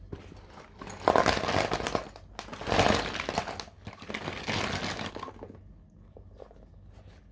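Paint tubes, pencils and brushes tipped out of a fabric zip bag onto a sketchbook's cardboard cover, clattering and rattling in three loud pours, then a few light ticks as they settle.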